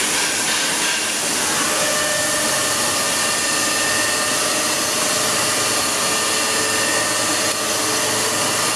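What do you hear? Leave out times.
Milling head of a large horizontal machining centre roughing a pocket in a steel block with a 52 mm cutter at about 1250 rpm.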